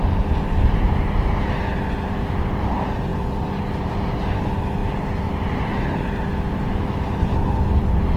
remscheid, dörpmühle: windrad - the city, the country & me: wind turbine
the city, the country & me: may 8, 2011
Remscheid, Germany, May 2011